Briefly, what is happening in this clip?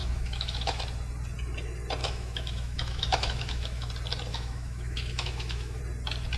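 Typing on a computer keyboard: irregular keystrokes in short runs, a few of them sharper, over a steady low hum.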